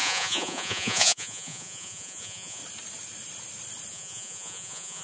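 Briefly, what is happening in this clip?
Plastic bag crinkling and rustling as chicken feed is shaken out of it into a feeder trough.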